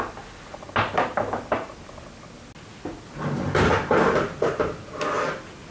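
A round metal cake pan is drawn out of a domestic oven over its rack, with scraping and clattering, loudest about four seconds in. A few light clicks and knocks come about a second in.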